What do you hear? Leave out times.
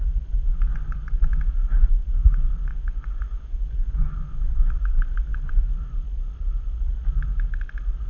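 Paintball markers firing in several bursts of rapid shots, over a steady low rumble of wind and handling noise on the GoPro microphone.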